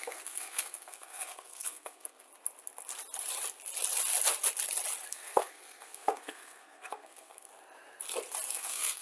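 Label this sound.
plastic wrap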